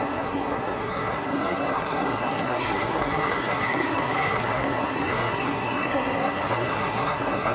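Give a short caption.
Barber Colman 6-10 gear hobbing machine running, its hob cutting the teeth of a small steel pinion under a stream of cutting oil: a steady machine hum with a constant whine.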